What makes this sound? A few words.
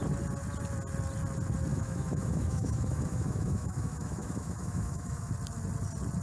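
wind noise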